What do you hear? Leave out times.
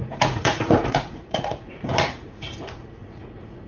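Hard plastic tool case and screwdriver bits clicking and clattering as a bit is picked out and fitted into a small screwdriver, with handling knocks on the plastic microphone body. It comes as a series of separate sharp clicks and rattles with short quiet gaps between them.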